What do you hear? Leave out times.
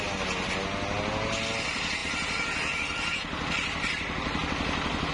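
Circular sawmill blade, belt-driven by a stationary diesel engine, ripping mahogany into beams. The engine drones steadily throughout, while the blade's cutting noise rises and falls over several passes.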